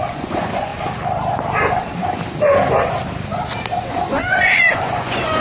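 A domestic cat meowing: short calls about two and a half seconds in, then a longer, louder meow that bends in pitch near the end, followed by a softer one.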